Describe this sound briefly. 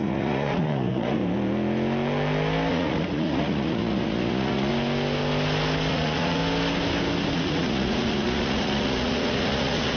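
Cobra roadster's V8 engine launching hard from the drag-strip line and accelerating flat out. The engine note climbs and drops sharply at each of about three gear changes.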